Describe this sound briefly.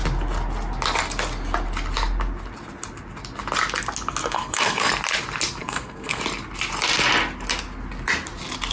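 Paper crinkling and rustling as a small folded paper leaflet from a Kinder Surprise egg is handled and unfolded by hand.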